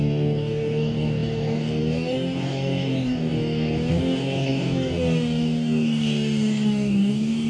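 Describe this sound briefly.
A Prostock pulling tractor's turbocharged diesel engine working hard under load down the track.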